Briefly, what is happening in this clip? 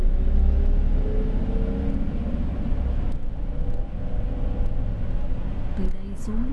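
Inside a moving city bus: steady engine and road rumble.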